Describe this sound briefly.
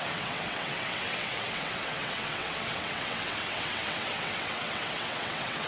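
Very heavy rain falling steadily, a dense, even hiss with no break.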